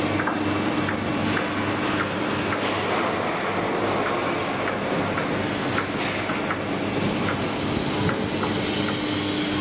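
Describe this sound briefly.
Horizontal H-beam welding line running: a steady, dense crackling noise over a constant hum.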